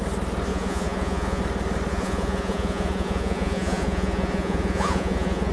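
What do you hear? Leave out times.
John Deere tractor's diesel engine idling steadily.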